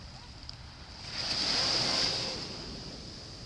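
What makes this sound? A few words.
ocean waves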